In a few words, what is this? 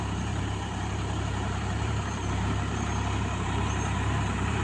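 tractor engine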